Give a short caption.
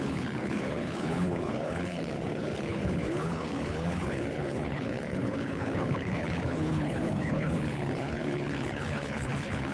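Several motocross bikes racing, their engines revving over one another, with pitch constantly rising and falling as the riders open and close the throttle.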